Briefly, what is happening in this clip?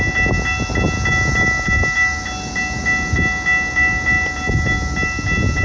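Railroad crossing warning bell ringing on and on at a quick, even beat as an Amtrak passenger train approaches, with low rumbling underneath.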